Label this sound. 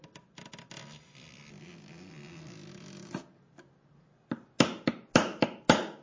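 hammer and chisel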